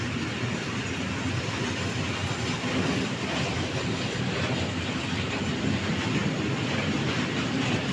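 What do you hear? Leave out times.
Freight train of tank wagons rolling past close by: a steady rumble of wheels on rail with wheel clatter over the rail joints.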